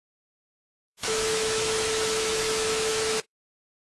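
A loud burst of TV static hiss with a steady hum tone under it, starting about a second in and cutting off suddenly after about two seconds.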